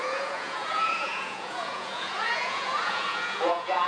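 A group of boys shouting and talking over one another, many voices overlapping at once, with one nearer voice standing out near the end.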